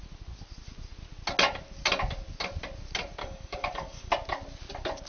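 Metal clicking and ratcheting from a sawmill's toe-board adjustment mechanism being worked by hand, an irregular run of sharp clicks with a slight ring, starting about one and a half seconds in.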